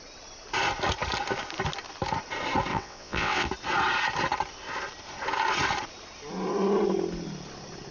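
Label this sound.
elephant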